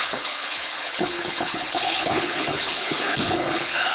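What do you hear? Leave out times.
Kitchen clatter of a cooking pot being carried and set down.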